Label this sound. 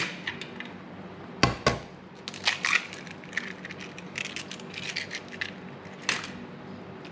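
egg cracking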